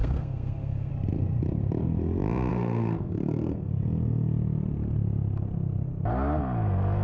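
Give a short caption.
Honda Grom's 125 cc single-cylinder engine running under way, revved in three quick throttle blips.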